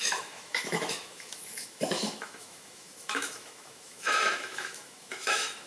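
Ceramic plates clinking and knocking on a tiled floor as monkeys handle them while eating, six or seven short clinks about a second apart.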